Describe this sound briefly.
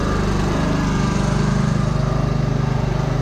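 Cattle mooing.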